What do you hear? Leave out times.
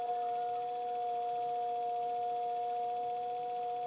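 Electric potter's wheel spinning, its motor giving a steady, unchanging whine.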